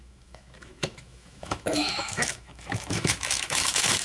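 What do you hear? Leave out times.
Cardboard advent calendar doors being pulled open and their contents handled.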